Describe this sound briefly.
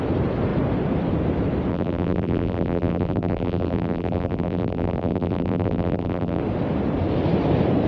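Sea surf breaking and washing up a sandy beach, a steady rushing noise with wind buffeting the microphone.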